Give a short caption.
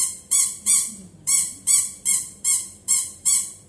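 A squeaky dog toy squeezed over and over in a hand.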